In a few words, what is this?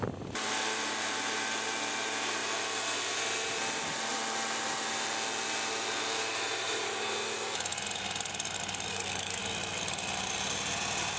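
leaf blower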